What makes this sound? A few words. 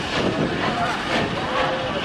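train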